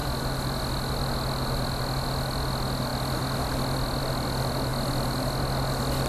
Appleton, WI, USA - Crickets Behind Warch
Humming of some machine powering Warch throughout. Frequent crackles from the recording device. This is on the path that goes below Warch towards Trever. Unclear how many crickets there are.